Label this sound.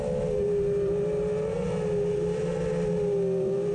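quadcopter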